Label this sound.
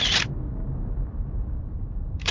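camera shutter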